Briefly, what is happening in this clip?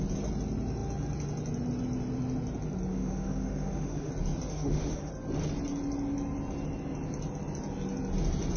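Diesel engine of a Stagecoach bus heard from inside the passenger saloon, pulling through its gears so that the engine note steps up and down several times.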